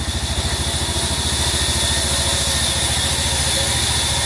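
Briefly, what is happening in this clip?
Large band saw running with a deep, rapidly pulsing drone from its drive, its blade ripping through a teak plank.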